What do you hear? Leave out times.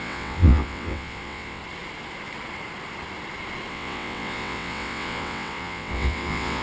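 Whitewater rapids rushing steadily around a kayak, with a few sharp knocks or splashes standing out.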